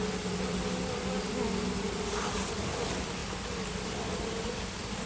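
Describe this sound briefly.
A small honeybee colony humming steadily in an opened wooden box hive. The keeper judges the colony too weak to overwinter.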